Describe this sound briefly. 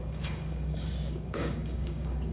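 Metal spoon and fork clinking and scraping on a ceramic plate while eating chatpate.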